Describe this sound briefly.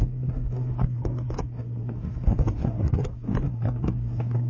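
Motorcycle engine running at a steady cruise, with wind buffeting hard on the microphone.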